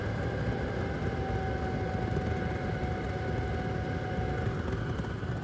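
Oil-fired furnace burner with a 4 gallon-per-hour nozzle, running loud and steady at full power, with a thin steady whine over the rumble. The loudness is the sign of the flame running short of air.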